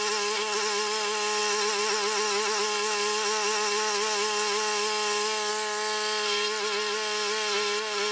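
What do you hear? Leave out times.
Toro walk-behind stump grinder running steadily, its small gas engine and spinning toothed cutting wheel grinding a tree stump down to sawdust.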